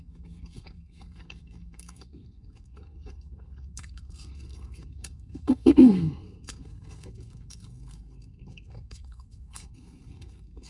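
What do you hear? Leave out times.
Close-miked chewing and crunching of food, with small wet mouth clicks.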